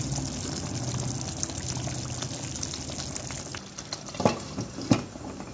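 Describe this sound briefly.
Pea-and-paneer curry bubbling steadily in an open pan on the boil.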